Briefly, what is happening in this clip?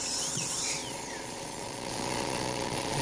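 High-speed dental drill whining as its bur cuts into a tooth to open the pulp chamber for a root canal, its pitch dipping and recovering again and again as the bur bites.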